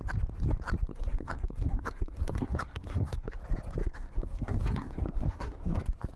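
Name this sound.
camera handling noise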